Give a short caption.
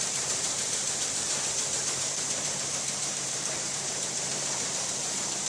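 Seed-cleaning machine running steadily while sorting soybeans: a constant hum under an even rush of beans flowing through it and pouring from the outlet chute into a sack.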